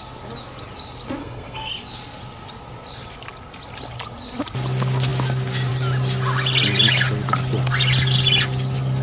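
Songbirds chirping and singing, faint at first and louder and busier from about halfway, when a steady low hum also comes in and holds.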